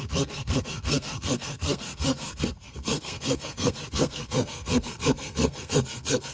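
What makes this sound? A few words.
hand saw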